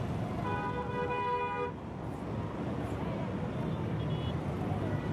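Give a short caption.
Busy city street traffic of motorcycles and cars, with people talking and short horn toots scattered through.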